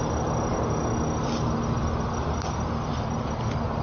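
Steady outdoor background noise: a low rumble with a faint, high-pitched insect trill that comes and goes, and one light click about two-thirds of the way through.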